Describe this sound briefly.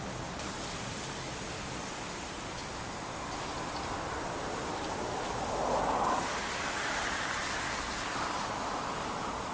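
Steady wash of road traffic noise.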